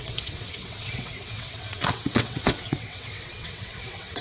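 Hand working wet ground urad dal paste in a steel bowl: three quick sharp slaps about two seconds in and one more near the end.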